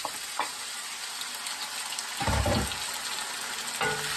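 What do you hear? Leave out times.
Oil sizzling in a wok as diced tomato goes in on top of frying garlic, onion, ginger and lemongrass.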